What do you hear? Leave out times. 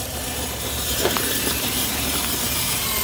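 Redcat Gen7 portal-axle RC rock crawler with a Hobbywing AXE brushless motor driving at full speed: a steady mechanical whir of the drivetrain and tyres.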